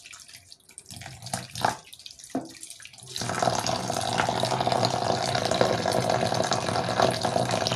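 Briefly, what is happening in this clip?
Hands scrubbing and squeezing wet beans in a bowl of water, with irregular sloshing and squelching strokes that rub the skins off the beans.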